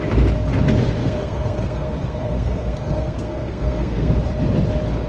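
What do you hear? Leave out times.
Passenger train running along the line, heard from inside the coach.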